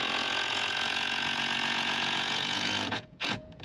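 Cordless drill-driver running steadily for about three seconds, backing a fastening out of a wooden hull plank so the plank can come off, then stopping, with a short second burst near the end.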